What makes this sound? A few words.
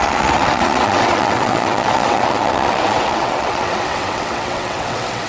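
turboprop airliner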